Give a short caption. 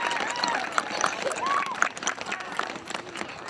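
Children's choir singing.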